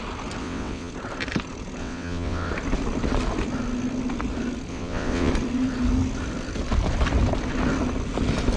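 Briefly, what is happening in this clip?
Mountain bike riding a dirt trail: wind rumbling on the microphone, tyres on dirt, and frequent rattles and knocks from the bike over bumps.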